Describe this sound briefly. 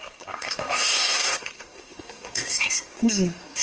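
Close-miked eating of spicy instant noodles.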